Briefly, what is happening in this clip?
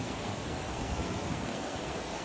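Snowmelt stream rushing over a mountain road at a water crossing: a steady noise of flowing water.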